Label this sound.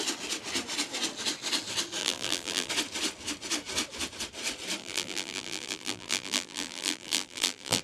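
food container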